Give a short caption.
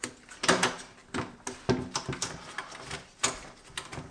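Irregular clicks, taps and rattles of plastic toilet-seat hinge brackets and their bolts being fitted against a porcelain toilet bowl.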